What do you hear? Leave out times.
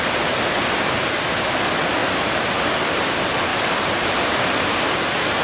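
Loud, steady rush of a river in flood tearing over rapids, the whitewater churning without a break.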